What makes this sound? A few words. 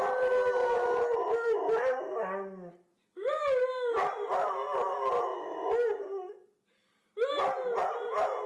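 dog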